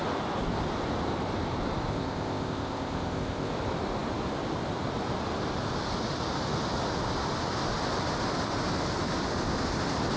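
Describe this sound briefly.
Ocean surf breaking and washing on the beach, mixed with wind rushing over the microphone.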